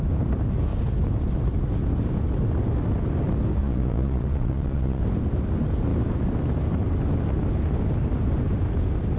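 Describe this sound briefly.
Steady, loud rush of wind buffeting a GoPro's microphone, mixed with tyre and road noise from a car driving at speed on a wet expressway in the rain.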